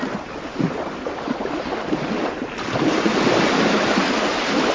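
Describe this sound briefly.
Sea surf washing onto a sandy, pebbly beach: a steady hiss of water.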